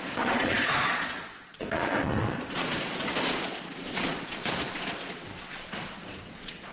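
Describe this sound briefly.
Ravensburger cardboard jigsaw pieces pattering and clicking as they are poured out of a plastic bag and spread by hand across a tabletop, with the bag rustling. A few knocks and thuds from the cardboard puzzle box being handled and propped up.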